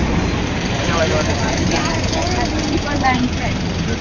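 Steady low rumble of road traffic passing close by, with indistinct voices of passers-by talking over it from about a second in.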